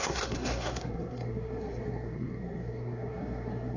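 Crinkling and rustling of a small kraft-paper packet being unwrapped by hand, a quick run of sharp crackles that stops about a second in. After that only quiet room tone with a faint steady hum.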